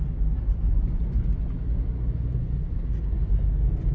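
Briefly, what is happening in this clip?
Semi truck's diesel engine heard from inside the cab: a steady low rumble as the truck drives along.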